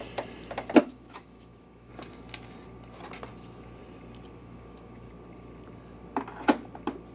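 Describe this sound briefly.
Scattered light clicks and knocks on the plastic case of an Optoma WU515 projector as screws are driven in with a screwdriver and the housing is handled.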